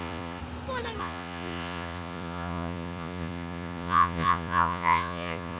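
Boys shouting and calling at a distance, a few scattered calls and then a louder run of shouts in the last two seconds. Under them runs a steady low hum.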